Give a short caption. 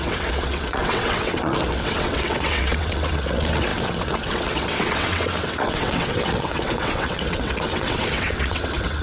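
Milky chicken curry bubbling in a pot as it cooks down to thicken, with a few scattered light knocks.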